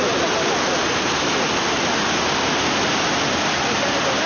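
Swollen creek in flood: a fast, muddy torrent rushing and churning below a bridge, making a loud, steady rush of water.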